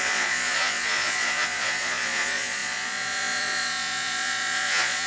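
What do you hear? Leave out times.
Cordless electric beard trimmer running with a steady buzz as it cuts through facial hair.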